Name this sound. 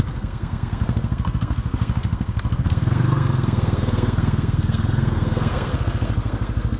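ATV engine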